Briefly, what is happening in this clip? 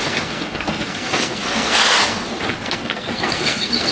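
Handfuls of super-fine chick crumbs thrown across chip paper laid over gravel.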